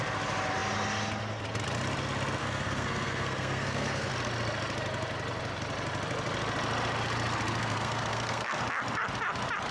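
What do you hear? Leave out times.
CJ750 sidecar motorcycle's air-cooled flat-twin engine running evenly as it rides, its pitch rising and falling with the throttle.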